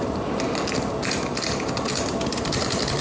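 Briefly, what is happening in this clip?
Law Lock Tools Nessie rake scraped in and out of a 5-pin padlock's keyway under tension: quick runs of light metallic clicks and scratches as the rake rattles over the pin stacks, in several short spells.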